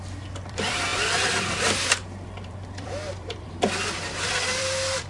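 Electric screwdriver running in two bursts of about a second and a half each, backing screws out of wooden wall boards; the second burst holds one steady motor pitch.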